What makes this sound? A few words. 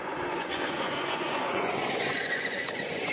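RC car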